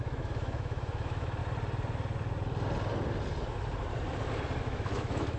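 Motorcycle engine running steadily at low riding speed, its exhaust note an even, quick pulse.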